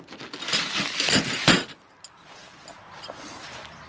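Metal tent pegs clinking against each other while a plastic bag crinkles as they are pulled out, busy for about the first two seconds, then much quieter.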